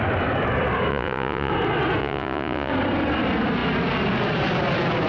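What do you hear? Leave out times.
Boeing 767-300ER twin-engine jet airliner climbing out low overhead just after takeoff.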